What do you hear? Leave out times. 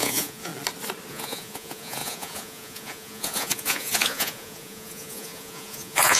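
Small plastic toy pieces being handled and set down: scattered light clicks and rustles.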